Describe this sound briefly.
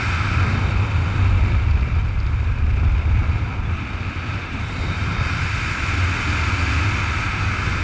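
Airflow buffeting the camera microphone in paraglider flight.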